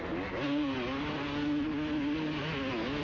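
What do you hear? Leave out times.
2006 Honda CR250's single-cylinder two-stroke engine running hard under throttle.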